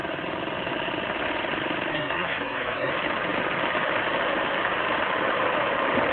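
Smile WK-1610 electric kettle heating water, with the water starting to bubble: a steady seething noise that grows gradually louder as it nears the boil.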